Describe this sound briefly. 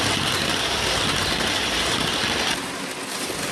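Model railroad steam locomotive made by IHC, pulling passenger cars, running on the track with the steady noise of its motor and wheels on the rails.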